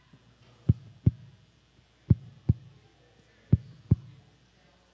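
Low, sharp thumps in pairs about half a second apart, one pair every second and a half, in a steady heartbeat-like rhythm.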